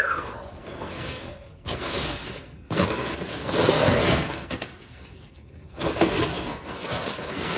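Paper wrapping and packing fill rustling and crinkling as a plant is unwrapped by hand, in several spells of handling with short pauses between them.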